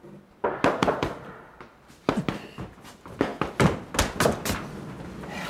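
Fists punching a sandbag: a quick series of about a dozen dull thuds and knocks, coming in short clusters.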